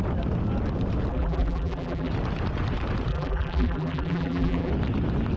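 Steady, loud wind buffeting an action camera's microphone as a tandem parachute descends under an open canopy, a continuous low-pitched rush with no breaks.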